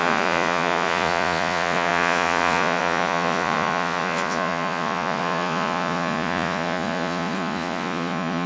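Bus engine running steadily as the bus drives slowly and turns across the lot, a low even hum under general traffic noise.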